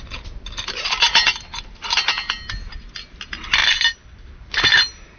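Metal camping pot and its lid clinking and knocking as the pot is handled with a cloth, about five short metallic clinks with a brief ring after each.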